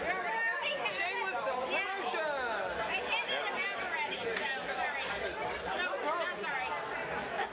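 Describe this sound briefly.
Overlapping chatter of many voices in a busy, crowded bar room.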